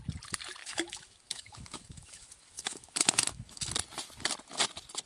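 A hooked rohu splashing at the surface as it is drawn in, then a run of sharp, irregular slaps and knocks, thickest in the second half, as the landed fish thrashes on the bank.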